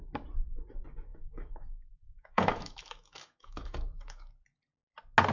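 Cardboard trading-card hobby box being handled and opened on a tabletop mat: a string of light taps and clicks, with a louder scrape or knock about two and a half seconds in and again near the end.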